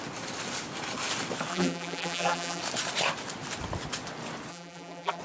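Rabbit nibbling a green leaf held out by hand: a few scattered soft crunches and leaf rustles.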